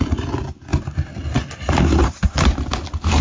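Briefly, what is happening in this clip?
A dull knife sawing and scraping through packing tape and cardboard as a shipping box is cut open, with the cardboard flaps rustling and giving sharp knocks as they are pulled and handled.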